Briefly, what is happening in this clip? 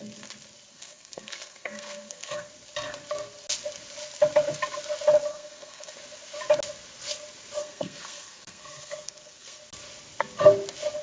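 Food sizzling in an enameled cast iron pot while a utensil stirs and scrapes it.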